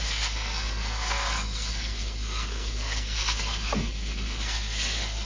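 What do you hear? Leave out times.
Aerosol can of coil cleaner hissing as it sprays onto an indoor evaporator coil in two long bursts, soaking the coil. A steady low hum runs underneath.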